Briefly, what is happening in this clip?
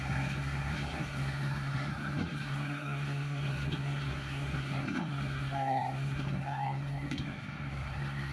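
Mahindra tractor's diesel engine under load.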